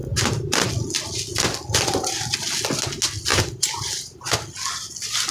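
Box cutter slicing through black plastic mesh wrapping on a parcel, the strands snapping in a quick, irregular string of sharp clicks, about a dozen in all.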